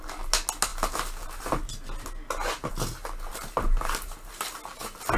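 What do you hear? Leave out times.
Irregular small taps, clicks and crinkles of things being handled on a tabletop, a few strokes sharper than the rest.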